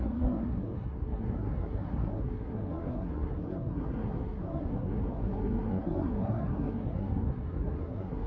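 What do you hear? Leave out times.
Bajaj Pulsar NS200 FI motorcycle's single-cylinder engine running steadily while climbing a mountain road, its pitch rising and falling a little with the throttle, under a constant rush of road and wind noise.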